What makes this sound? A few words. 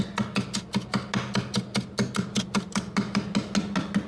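frost scraping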